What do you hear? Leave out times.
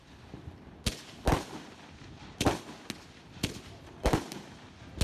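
Consumer firework cakes firing.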